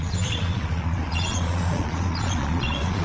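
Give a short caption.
Small birds chirping faintly.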